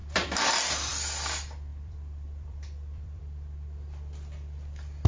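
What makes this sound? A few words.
cordless drill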